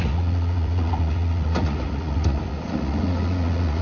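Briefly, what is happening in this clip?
Automated side-loader garbage truck's diesel engine revving up and down again and again as it drives the hydraulic arm that lifts and empties trash carts. Several sharp bangs.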